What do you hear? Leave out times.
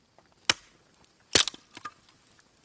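Firewood being split into kindling.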